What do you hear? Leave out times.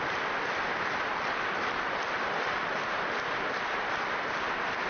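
A large crowd giving a long standing ovation, many people clapping at once.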